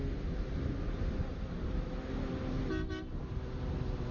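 Large mining haul truck's diesel engine rumbling as it drives past, with a short horn toot about three seconds in.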